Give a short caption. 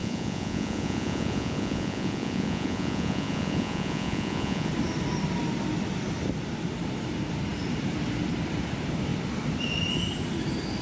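Korail 311000-series Line 1 electric train rolling past at close range as it enters the station: a steady low rumble of wheels on rail, with a few faint high tones and squeaks now and then.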